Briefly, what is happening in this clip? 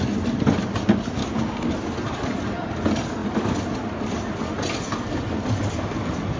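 Small electric kiddie ride train running along its track, heard from a seat in its cars: a steady rumble with frequent irregular clicks and rattles.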